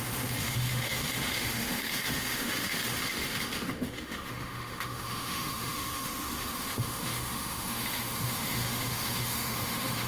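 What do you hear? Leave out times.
American Flyer S gauge 4-4-0 steam locomotive running slowly on the track: a steady motor and gear hum. Its reverse unit is nearly silent, a sign that the rebuilt motor is running free and cool at low voltage.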